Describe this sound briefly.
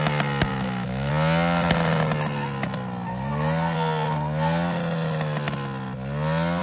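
A car's engine revving up and down over and over as it does donuts.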